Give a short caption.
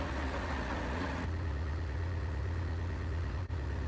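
Yanmar mini excavator's diesel engine running steadily during a test drive of the tracks.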